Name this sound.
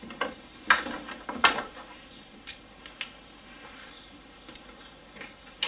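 ratchet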